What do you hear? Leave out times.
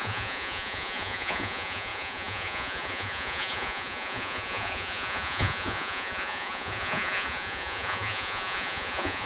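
Glutinous rice flour fritters (badoya) deep-frying in a pan of hot oil: a steady sizzle with scattered sharp clicks.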